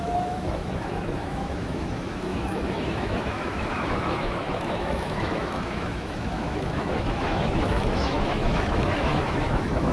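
Go-kart engine running, louder in the last few seconds.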